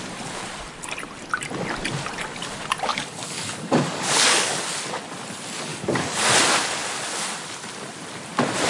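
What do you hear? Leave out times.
Ocean surf.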